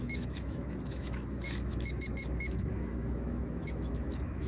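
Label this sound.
metal detector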